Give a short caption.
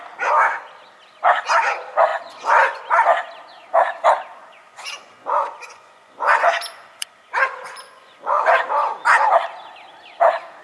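Several dogs barking in quick runs with short pauses between.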